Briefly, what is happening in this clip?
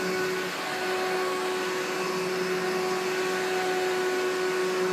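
Dirt Devil Featherlite upright vacuum cleaner running steadily as it is pushed over carpet: an even motor whine and hum over the rush of air.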